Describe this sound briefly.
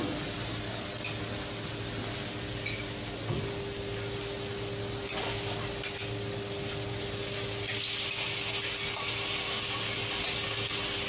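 Food sizzling on a teppanyaki griddle, with metal spatulas tapping and scraping on the steel plate, over a steady low hum.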